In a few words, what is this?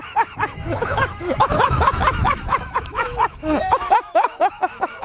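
laughter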